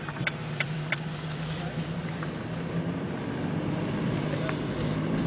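Steady engine hum and road noise inside the cabin of a moving car, with a few short clicks in the first second.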